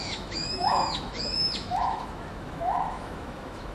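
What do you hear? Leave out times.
Chimpanzee calls.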